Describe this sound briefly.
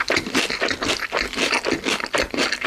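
Close-up eating sounds: crispy fried chicken crunching and being chewed in many irregular bites.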